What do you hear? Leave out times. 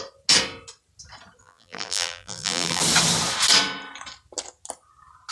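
Thin galvanized sheet-metal panels of a nesting box being handled and fitted together: scattered taps, clicks and thunks of metal on metal and on the table.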